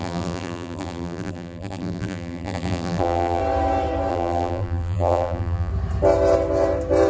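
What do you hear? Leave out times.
Diesel freight locomotives' multi-note air horns blowing long blasts.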